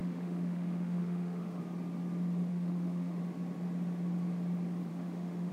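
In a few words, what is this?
hum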